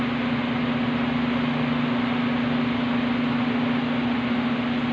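Steady background hiss with a constant low hum, unchanging throughout.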